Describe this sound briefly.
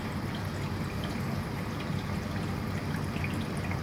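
Reef aquarium water trickling and splashing steadily as it circulates, with small drips, over a low steady hum.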